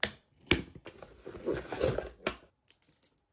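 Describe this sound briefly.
Scissors snipping the plastic ties that hold a plush toy in its box.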